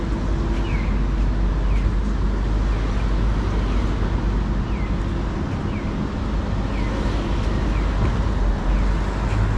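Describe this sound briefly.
Steady road traffic noise with a low rumble from passing cars.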